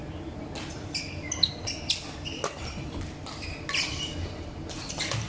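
Badminton players' court shoes squeaking on a wooden sports-hall floor in a run of short, high chirps during a rally, with sharp racket strikes on the shuttlecock in between, echoing in a large hall.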